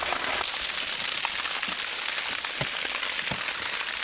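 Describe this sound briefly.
Water pumped out of an above-ground pool, gushing from a hose in a steady stream and splashing down onto ice and snow.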